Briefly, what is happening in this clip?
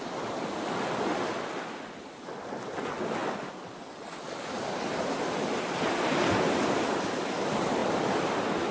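Sea surf.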